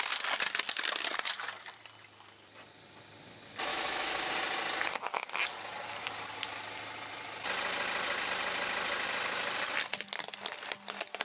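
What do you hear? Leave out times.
Car engine running while a tyre rolls over plastic toys, crushing them with sharp cracking and crunching in short clusters. The sound changes abruptly several times as one crush gives way to the next.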